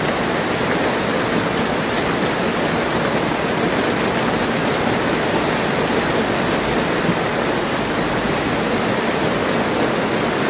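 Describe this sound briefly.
Heavy rain falling steadily, an even hiss with a few faint drop ticks.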